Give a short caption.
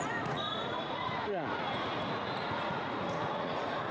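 Din of an indoor volleyball tournament hall, echoing: many voices from players and spectators, with a few sharp volleyball hits during a rally. Short high tones recur throughout.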